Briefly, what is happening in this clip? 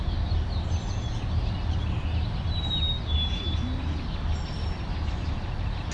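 Early-morning suburban ambience: a steady low background rumble with a songbird repeating a short, high two-note call.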